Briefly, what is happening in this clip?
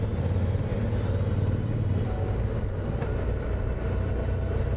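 Motorcycles cruising in a group at a steady speed: a low, steady engine drone mixed with wind rush, heard from aboard a Honda Gold Wing GL1800.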